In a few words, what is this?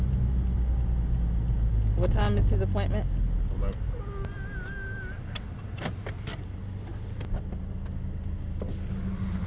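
car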